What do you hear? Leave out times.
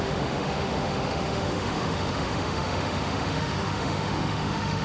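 A heavy engine running steadily at idle, its pitch shifting a little now and then.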